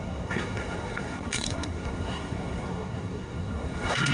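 Ratchet and socket working a 15 mm fuel-tank strap bolt: a few faint metal clicks, then a louder burst of sharp metallic clicking near the end.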